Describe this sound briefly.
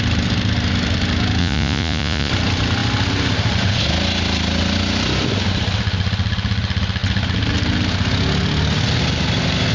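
ATV engine revving in surges and easing back as the quad, stuck in riverbed mud and water, tries to drive itself out.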